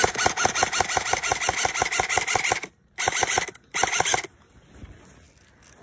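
Airsoft gun firing on full auto: a fast, even run of shots lasting about three seconds, then two short bursts.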